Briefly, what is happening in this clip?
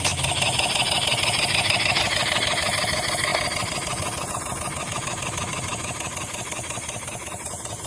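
Small vertical slip-eccentric mill engine hissing as a valve at its top is worked.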